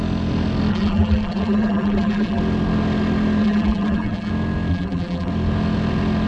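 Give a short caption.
Cheap portable air compressor and the small generator powering it, running steadily as they pump air into a truck tire.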